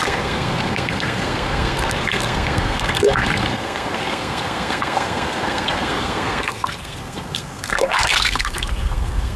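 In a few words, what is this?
water splashing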